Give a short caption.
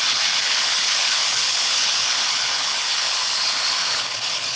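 Cessna Citation II's twin Pratt & Whitney JT15D turbofans running at taxi power.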